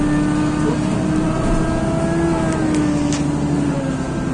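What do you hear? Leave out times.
Tezeller TezAuto LF1200 city bus engine heard from inside the passenger cabin, pulling away and accelerating. Its pitch climbs steadily.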